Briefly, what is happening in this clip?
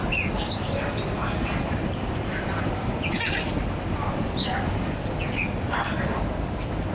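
A person chewing a mouthful of rice close to the microphone, with small wet mouth clicks and smacks, over a steady outdoor background with a few faint bird chirps.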